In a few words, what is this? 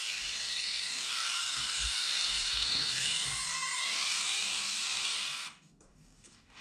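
RC truck motor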